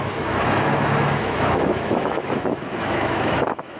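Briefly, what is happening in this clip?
Wind buffeting the microphone over the steady running of a small ferry's engine as the boat pulls into its landing slip.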